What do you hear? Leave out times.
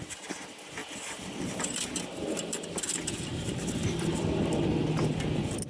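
Irregular light metallic clinks and scrapes as a thin metal sheet patch is worked around an exhaust pipe joint with pliers, over the rustle of gloved hands rubbing on the pipe.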